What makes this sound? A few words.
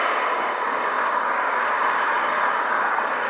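crossing bell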